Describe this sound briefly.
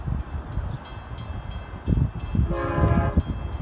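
Long Island Rail Road diesel train's horn sounding the grade-crossing signal as it approaches.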